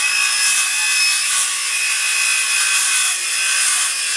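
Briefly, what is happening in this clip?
Makita XGT 40V CS002G cordless cold-cut metal circular saw with a 45-tooth 185 mm blade cutting at full depth through a steel box-section tube: a steady, high-pitched cutting noise with a ringing whine.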